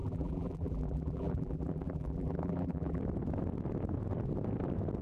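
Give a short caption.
A fast ferry under way at cruising speed: a steady engine hum and water rushing past, with wind gusting on the microphone.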